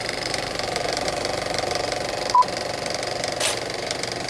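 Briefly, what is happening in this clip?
Film projector running with a steady rapid clatter and whir.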